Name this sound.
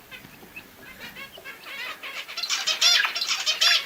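budgerigar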